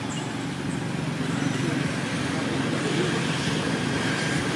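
Steady outdoor background rumble and hiss, growing slightly louder about one and a half seconds in.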